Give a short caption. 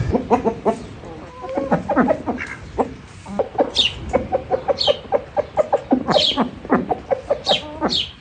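Chickens clucking in a quick repeated run, with four short high calls among the clucks.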